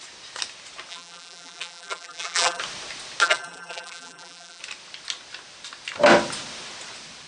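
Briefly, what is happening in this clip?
Scattered light clicks and taps of hands working at an empty nonstick pan.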